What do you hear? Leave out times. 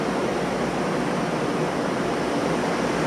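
Ocean surf washing onto a beach: a steady, unbroken rush of waves with no separate crashes standing out.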